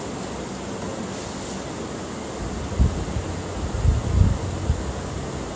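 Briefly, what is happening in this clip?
Steady background hiss with a faint high-pitched whine, broken by a few soft low thumps.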